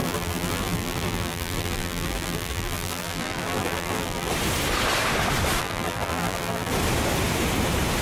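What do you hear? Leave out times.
Thunderstorm soundscape.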